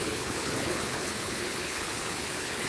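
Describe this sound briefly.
Wahoo medallions and onions sizzling in butter and olive oil on a hot flat cooking disc: a steady, even hiss over a low rumble.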